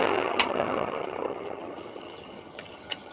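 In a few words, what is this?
rifle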